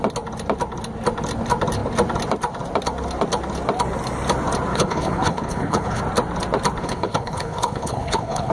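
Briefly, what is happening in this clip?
Hydraulic bottle jack being pumped by hand to lift a car, giving a steady run of rhythmic mechanical clicks and knocks over a low hum.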